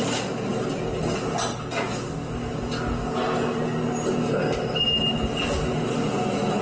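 Elevator car running: a steady mechanical hum and rumble with rattling from the cab, with a short high beep about five seconds in, heard played back through a television's speakers.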